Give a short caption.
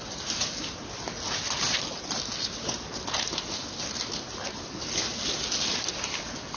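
Blackberry bramble rustling and crackling faintly as berries are picked off by hand.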